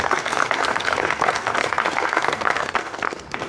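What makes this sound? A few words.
audience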